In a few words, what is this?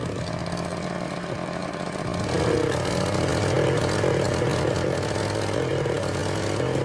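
rotavator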